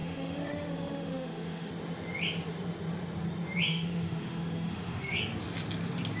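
A bird chirping: five short, rising chirps, a second or two apart, over a steady low hum.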